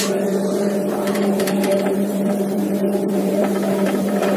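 Steady low electrical hum, with one sharp click just after the start and a few faint ticks later on.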